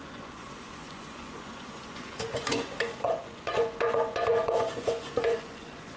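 A metal spoon clinking and scraping against a mixing bowl in a quick run of taps with short ringing, as the last of a butter mixture is knocked off it. The taps start about two and a half seconds in and die down near the end.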